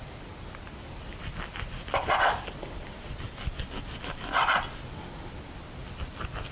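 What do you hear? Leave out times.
Serrated knife sawing through a chilled, cream-cheese-filled flour tortilla roll on a wooden cutting board.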